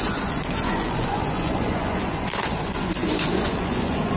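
Bubble wrap crinkling and rustling as it is handled and pulled open, with a cluster of sharp crackles about halfway through.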